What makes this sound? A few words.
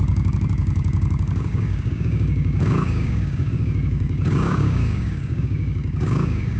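motorcycle engine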